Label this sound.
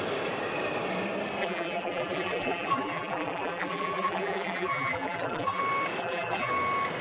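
reversing beeper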